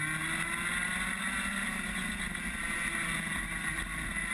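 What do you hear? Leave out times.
Rotax Max kart's 125 cc single-cylinder two-stroke engine heard onboard at racing speed. Its pitch climbs as the kart accelerates and drops as it slows, again and again.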